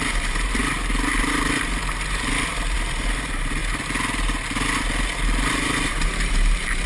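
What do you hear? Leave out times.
Yamaha WR450F's single-cylinder four-stroke engine running as the dirt bike rides a rocky trail, the revs and level rising and falling with the throttle.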